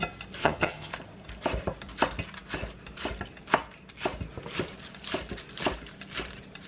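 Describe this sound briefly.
Chef's knife slicing spring onions on a wooden cutting board.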